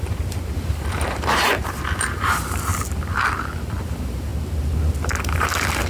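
Soft crunching and scraping rustles from a plastic toy container being handled and confetti sprinkles being scattered by hand onto clay and slime in a glass bowl: several short bursts, the last near the end as the sprinkles go in.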